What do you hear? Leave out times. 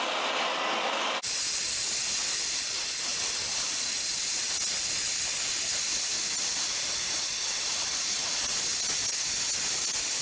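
MAPP gas hand torch burning with a steady hiss, its flame played over a cast-iron engine block.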